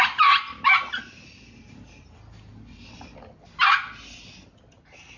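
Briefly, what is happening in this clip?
Small dog barking in sharp, high-pitched yaps, several in quick succession at a time, with short pauses between the runs.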